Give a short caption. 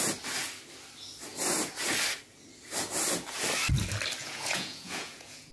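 Hands mixing flour and water into dough in a plastic bowl: a series of short dry rustling, scraping strokes.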